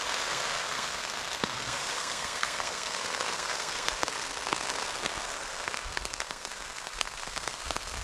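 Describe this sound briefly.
Downpour of rain on the hammock tarp overhead.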